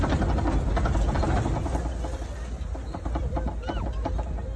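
Open-sided safari truck driving along a rough track: a steady low rumble of engine and road, with rattling during the first couple of seconds.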